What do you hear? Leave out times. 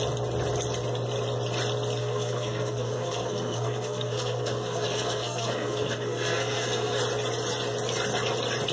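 Electrolux LT15F top-loading washing machine draining.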